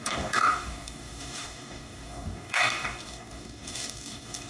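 Gloved hands mixing napa cabbage kimchi in a wooden bowl: a few soft, wet rustles of the leaves, and one sharp clink a little under three seconds in.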